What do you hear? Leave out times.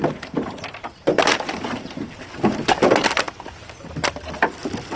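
Split firewood being unloaded from a pickup's bed and dropped onto a pile on the ground: irregular wooden knocks and clatters, some single and some in quick runs.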